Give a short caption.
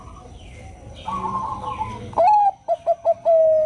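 Bangkok-bred zebra doves (perkutut) cooing: phrases of quick, rolling notes repeated again and again, with short pauses between.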